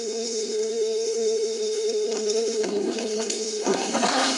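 Electric motor of a Marnur shiatsu neck and shoulder massager running at a raised intensity setting, a steady hum. A few brief rubbing knocks come about four and a half seconds in.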